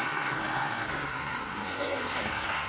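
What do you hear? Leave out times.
Steady engine and road noise inside a motorhome's cab while driving in highway traffic.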